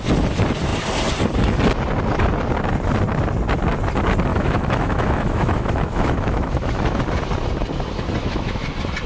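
Diesel passenger train running, heard from inside a coach: steady engine noise from the power unit in the next coach together with a rapid clatter of wheels on the rails. A high rushing hiss, like wind on the microphone, drops away about one and a half seconds in.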